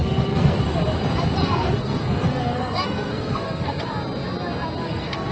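Junior roller coaster train running along its steel track, a steady rumble of wheels on rail, with faint voices of the crowd around it.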